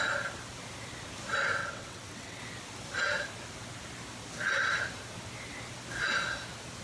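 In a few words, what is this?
breathing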